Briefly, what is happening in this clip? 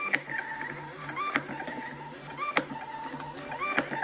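LabelRange BT320 thermal label printer feeding labels, its motor running with a low hum and a whine that rises in steps.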